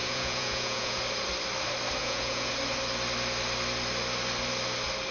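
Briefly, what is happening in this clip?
Loud, steady noise of a motor-driven machine running, with a constant whine over a low hum.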